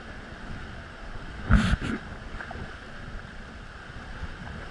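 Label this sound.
kayak paddle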